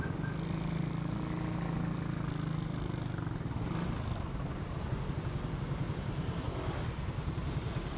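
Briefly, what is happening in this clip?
Motorcycle engine running at low speed in traffic, a rapid low rhythmic pulsing, with road and traffic noise around it.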